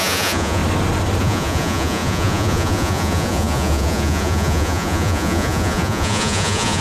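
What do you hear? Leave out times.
Combine harvester running while harvesting wheat: a steady low engine hum under heavy rattling machinery noise.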